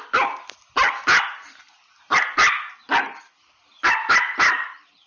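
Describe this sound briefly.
Siberian husky puppies yipping and barking in many short, separate bursts, some higher and whiny.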